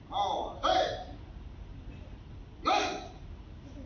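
Three short, sharp karate shouts: two in quick succession about half a second in, a third near the three-second mark.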